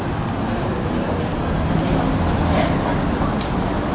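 Busy city street traffic: a steady rumble of passing vehicles, swelling a little in the second half.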